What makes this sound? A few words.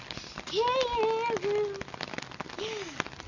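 rain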